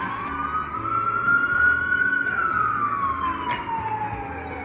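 A siren wailing: its pitch rises slowly for about two seconds, then falls more slowly, and it starts to rise again at the end.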